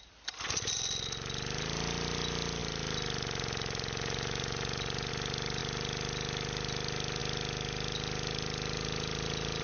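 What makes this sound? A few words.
small engine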